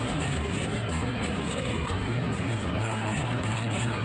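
Pencil lead scratching on paper in short repeated strokes, over a steady low hum.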